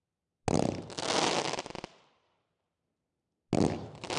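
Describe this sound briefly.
A 156-shot consumer fireworks cake firing.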